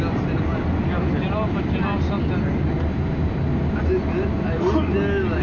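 MBTA Green Line light-rail car running: a steady low rumble of the train in motion, with passengers chattering over it.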